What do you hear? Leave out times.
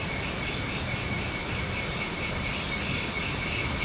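Night insects, cricket-like, calling.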